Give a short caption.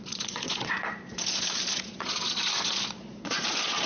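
Crinkly packaging being handled and crumpled.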